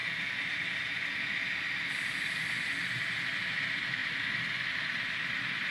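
Kato N scale model container train running along the track: a steady, even rolling hiss from the small wheels and motor.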